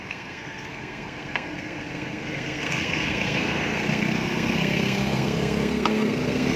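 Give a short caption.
Road traffic.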